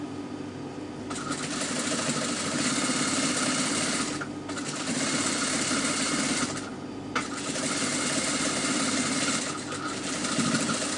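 Industrial sewing machine stitching a hem seam through cotton fabric, running in three stretches with short pauses between them. There is a single sharp click partway through.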